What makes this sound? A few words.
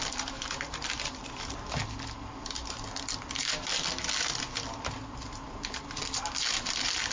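card pack wrapper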